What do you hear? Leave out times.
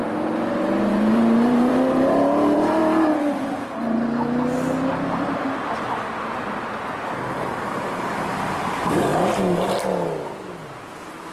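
Cars driving past on a road, engines accelerating with the pitch rising in steps through the gears.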